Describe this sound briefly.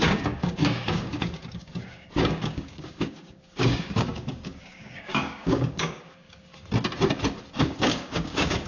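Rusty steel diamond-plate floor panel of a vintage Clark forklift rattling, scraping and clanking against the frame as it is shaken and worked loose by hand. It comes in irregular bunches of knocks and metal-on-metal scrapes, with short pauses between.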